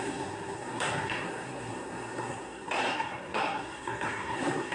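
A few faint clinks and knocks of kitchenware being handled: one about a second in, two close together near the middle, and one near the end.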